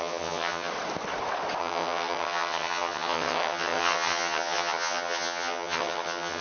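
Hurricane wind and rain: a steady rush of noise with rain striking in many small sharp taps, swelling a little midway.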